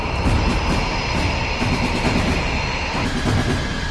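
Jet engine running: a steady rumble under high whining tones, the whine stepping to a lower pitch about three seconds in.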